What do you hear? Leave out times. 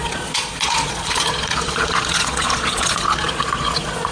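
A plastic bag of half-melted ice cubes being handled: the plastic crinkles and the meltwater sloshes inside.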